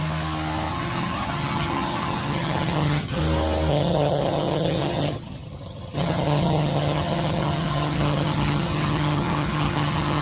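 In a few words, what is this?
pole saw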